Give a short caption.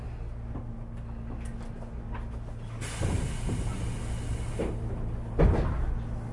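Inside a Tobu 10030-series electric train car standing still: a steady low hum of the car's equipment.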